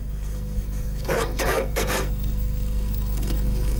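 Fine sandpaper rubbed by hand over the wooden body of a chicotén (salterio), four quick faint strokes in the middle, while the edges are smoothed before varnishing. A low steady hum runs underneath.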